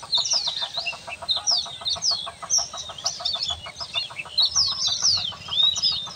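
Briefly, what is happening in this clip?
Many small birds chirping together: a dense chorus of short, high chirps throughout.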